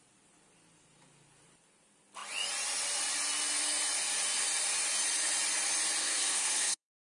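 Electric hand mixer whisking whipping cream, switching on about two seconds in with a brief rising whine as the motor spins up, then running steadily. It cuts off suddenly near the end.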